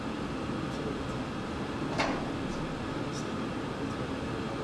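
Steady hum and hiss of room background noise in a hall, even throughout, with one short sharp click about two seconds in.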